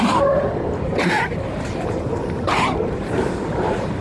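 California sea lions barking: three short, hoarse barks spaced about a second apart, over a steady wash of sea water.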